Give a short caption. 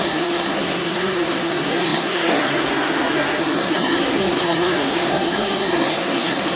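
Kärcher Puzzi 100 spray-extraction carpet and upholstery cleaner running steadily under suction, with a constant hum and a fainter high whine, as its upholstery nozzle draws across a wet fabric seat.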